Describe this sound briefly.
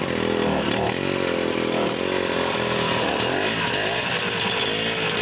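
1970 Scorpion snowmobile's two-stroke engine running just after starting, its revs rising and falling as the sled moves off.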